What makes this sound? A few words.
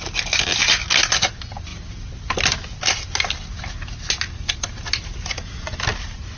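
plastic containers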